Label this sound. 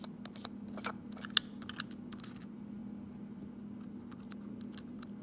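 valve parts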